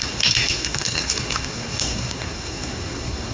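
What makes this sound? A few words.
slime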